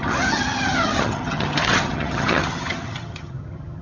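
The zipper of a plastic dust-containment door is pulled open, with crinkling of the plastic sheeting. There is a sweeping rasp in the first second, then a couple of sharper rasps, and it goes quieter near the end.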